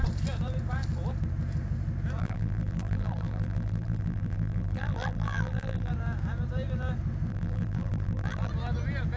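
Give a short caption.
A motor vehicle's engine running steadily and loudly.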